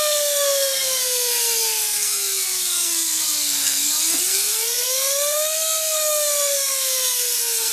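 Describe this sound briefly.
Vacuum-cleaner universal motor running unloaded, its speed set by a variac.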